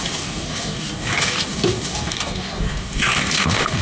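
Shallow river water trickling and splashing. A cluster of louder splashes comes about three seconds in, from bare feet wading through the shallows.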